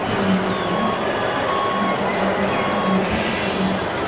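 Loud, steady noise of a busy model show hall, with a low hum that pulses on and off and a few short, steady high beeps from the running models.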